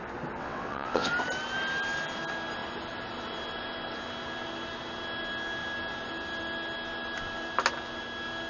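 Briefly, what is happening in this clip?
Arc welding machine switched on.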